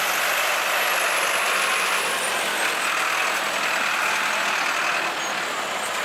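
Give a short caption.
Valtra tractor's diesel engine running as the tractor drives close by.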